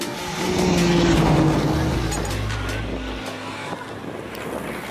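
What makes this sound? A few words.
vehicle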